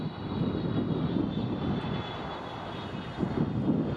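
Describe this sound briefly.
Boeing 777F freighter's GE90 jet engines running through touchdown and the landing rollout: a steady loud rumble with a faint high whine above it.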